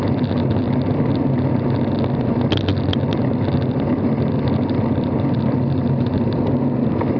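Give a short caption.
Road bike rolling fast on asphalt: a steady rush of wind and tyre noise with a constant low hum on a bike-mounted camera.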